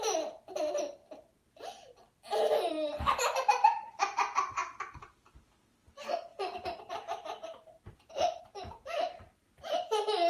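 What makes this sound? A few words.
child laughter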